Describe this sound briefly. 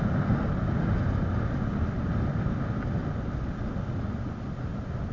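Wind rushing over the camera microphone with bicycle tyre and road noise during a fast downhill ride: a steady, even rush, heaviest in the low end.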